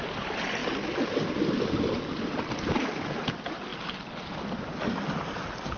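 Sea swell washing and sloshing against the rocks at the water's edge, a steady rushing noise with some wind on the microphone.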